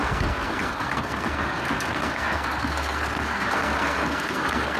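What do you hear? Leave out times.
Kid-powered snow cone machine running: a large wooden treadwheel turned by a running child drives the ice shaver, giving a steady, rough clattering and scraping noise full of small clicks.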